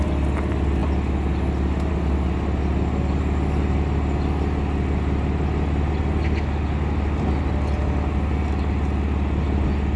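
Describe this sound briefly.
BMW M4 Convertible's three-piece retractable hard top folding open into the boot: a steady low hum from the roof's hydraulic pump and motors, with scattered light clicks.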